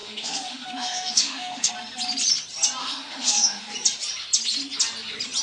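Caged parakeets chirping and chattering: a dense run of short, sharp high chirps that goes on without a break.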